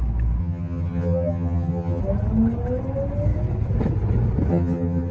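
207 series electric commuter train accelerating away from a station, heard from the driver's cab: a low rumble with several traction-motor whines rising together in pitch as it gathers speed, then wheel clacks over the track from about four seconds in.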